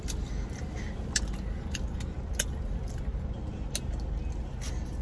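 Steady low rumble of a car idling, heard from inside the cabin, with a few faint scattered clicks of chewing fries.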